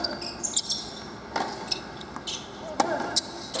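Tennis ball being struck by rackets in a hard-court rally: three sharp hits about a second and a half apart.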